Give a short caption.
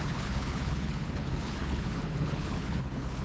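A small boat's outboard motor running steadily under way, with wind buffeting the microphone and water rushing along the hull.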